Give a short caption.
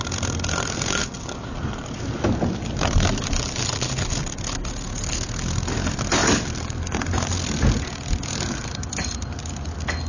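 Mesh net and its frame rustling and scraping against a pleated window blind as it is worked to free a trapped moth.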